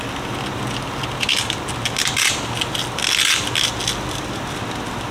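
An 800-grit sanding disc being fitted and pressed onto a handheld sanding pad: a few short rasping crackles, about a second and a half, two and three seconds in.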